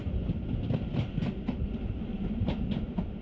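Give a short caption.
A moving train's carriage heard from its open window: a steady rolling rumble with irregular clicks and clatter of the wheels over the track.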